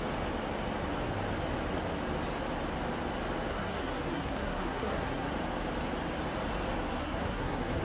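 Steady low rumbling ambience under a large railway station trainshed, an even din with no distinct events.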